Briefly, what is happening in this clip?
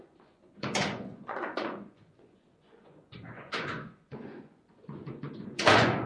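Table football being played: the ball and the rod figures knock and clack against each other and the table, in a run of hard, echoing knocks.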